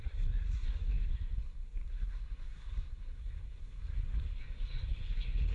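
Wind buffeting the microphone of a moving skier's action camera, a heavy steady rumble, with the hiss of skis sliding over packed snow that grows louder near the end.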